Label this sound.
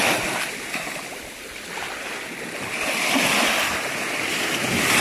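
waves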